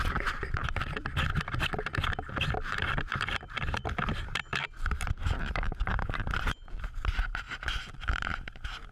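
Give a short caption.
Close handling noise of a GoPro action camera held in the hands: rubbing, scraping and knocks on the housing as it is worked onto a helmet.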